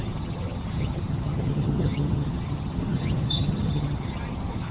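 Wind buffeting the microphone as a low rumble. Behind it, short rising chirps repeat about once a second, and a single brief high peep comes about three and a half seconds in.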